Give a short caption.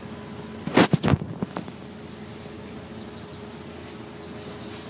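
Handling noise from a phone held by hand.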